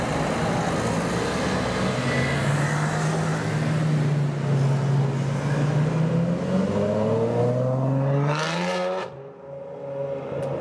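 Ferrari F12berlinetta's V12 breathing through an Armytrix titanium straight-pipe exhaust: loud and steady at first, then accelerating hard with a steeply rising pitch for about three seconds. The sound falls away suddenly about nine seconds in.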